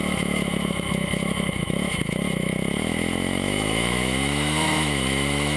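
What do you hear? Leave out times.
Formula SAE race car's engine running hard as the car is driven, its revs rising and falling several times as it accelerates and slows, heard close up from on the car.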